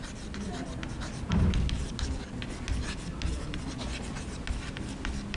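Chalk writing on a blackboard: a run of quick taps and scratches as a heading is written out in chalk. There is a single dull thump a little under one and a half seconds in.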